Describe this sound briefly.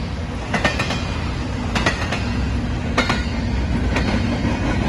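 BNSF freight train of empty intermodal well cars passing at speed.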